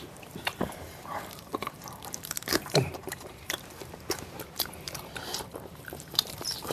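Person gnawing and chewing a large chunk of boiled pork held in the hands: irregular wet bites, smacks and crunches.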